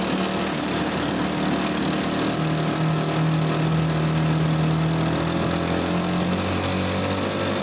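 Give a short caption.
Small motorcycle engine running at road speed.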